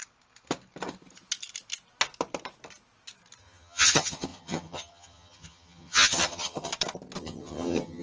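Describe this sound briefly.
Metal Beyblade spinning tops (Lightning L-Drago and Poison Serpent) clattering and striking each other in a clear plastic Zero-G stadium: scattered sharp clicks and knocks.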